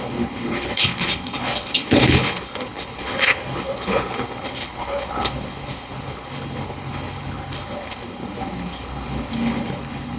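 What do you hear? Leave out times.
A pocket lighter struck.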